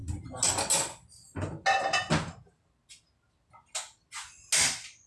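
Cookware and kitchen utensils being handled: clattering in the first half, then a few light clicks and one sharp, loud clank near the end.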